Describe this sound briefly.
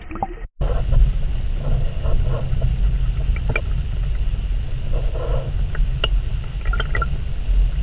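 Underwater sound picked up by a submerged camera: a steady low rumble of moving water with scattered clicks and knocks.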